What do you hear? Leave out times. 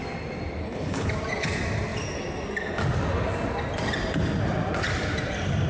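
Badminton rally play in a sports hall.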